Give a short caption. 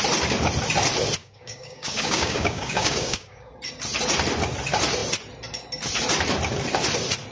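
Automated production line machinery running.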